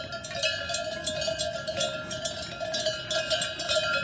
SBG, Ctra. Farreres - Anochecer
Escena a la caída del sol un dia cualquiera de verano junto a la Carretera de les Farreres.